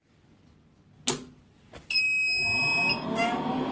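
Pure sine wave solar inverter switching on: a click about a second in, then a steady high-pitched beep lasting about a second. As the beep sounds, a steady running noise starts and keeps going.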